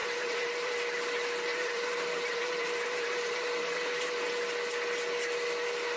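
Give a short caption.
A steady machine drone carrying a constant mid-pitched whine, unchanging throughout.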